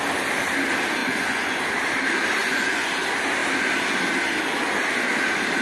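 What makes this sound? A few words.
train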